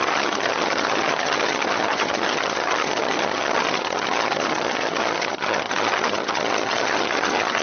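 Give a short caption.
Steady rush of wind and water from a motorboat under way at sea, with wind buffeting the microphone; an even, unbroken noise with no distinct events.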